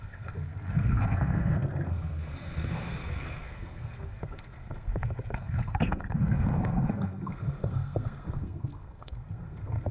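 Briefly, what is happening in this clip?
Scuba diver's regulator breathing, heard underwater.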